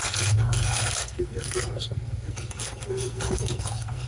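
Aluminium foil around a burrito crinkling and rustling as it is handled, a cluster of crackles in the first second, then only faint scattered crinkles.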